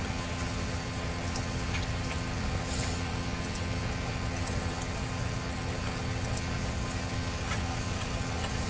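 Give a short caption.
Steady electrical mains hum on the recording, with a few faint mouse clicks now and then.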